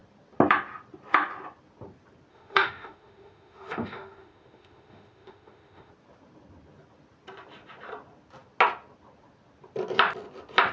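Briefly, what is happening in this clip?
Kitchen knife slicing a red onion on a wooden cutting board.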